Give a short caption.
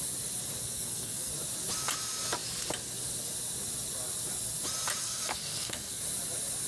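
Air-fed automatic inline screwdriver and screw feeder running.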